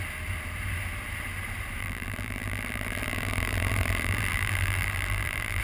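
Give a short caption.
BMW G650GS Sertao's single-cylinder engine running under way on a dirt road. Its note steps up and down a few times as the throttle and gears change, over a steady low rumble.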